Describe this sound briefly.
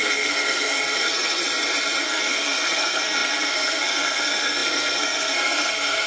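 Handheld craft heat tool blowing hot air to dry wet watercolour paint.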